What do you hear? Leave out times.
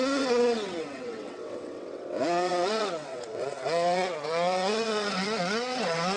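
HPI Baja 5T RC car's 26cc two-stroke gasoline engine with a Jet-Pro pipe, revving up and down in repeated throttle bursts as the car drives.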